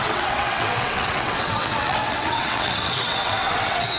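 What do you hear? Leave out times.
Live sound of a basketball game in a large gym: a ball dribbling on the hardwood court under indistinct voices from players, benches and spectators, echoing in the hall, with short high squeaks now and then.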